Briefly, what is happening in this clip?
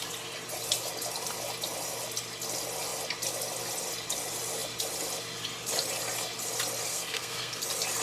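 Bathroom faucet running into a sink, with irregular splashes as water is scooped up in cupped hands and splashed onto the face to rinse off soap.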